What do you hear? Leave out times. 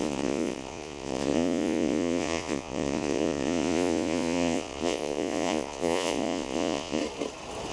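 Dirt bike engine being ridden hard off-road, its pitch rising and falling again and again as the throttle is opened and closed through the gears, over a constant rough noise.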